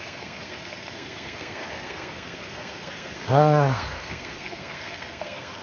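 Shallow stream running steadily over a bed of pebbles and rocks.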